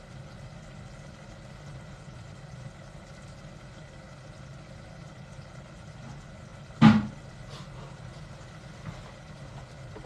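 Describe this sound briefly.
Steady low hum with two sharp knocks of kitchen clatter.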